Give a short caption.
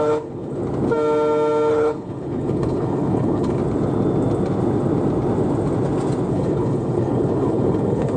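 Air horn of an Alco WDM-3D diesel locomotive sounded from inside its cab in three blasts.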